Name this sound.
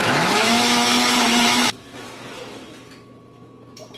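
blender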